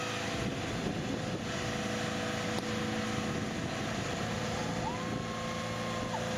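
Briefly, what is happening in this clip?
A 1990s Ford crew-cab pickup doing a burnout: the engine is held at steady high revs while the spinning rear tyres squeal.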